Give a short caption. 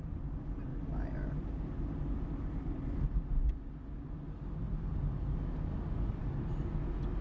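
Steady low engine and road rumble heard inside a moving car's cabin.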